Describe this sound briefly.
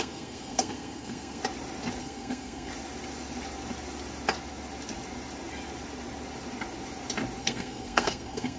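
Minced garlic sizzling in butter and olive oil in a frying pan, with a steady hiss.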